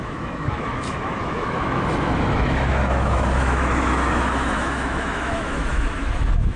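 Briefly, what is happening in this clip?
A road vehicle passing by.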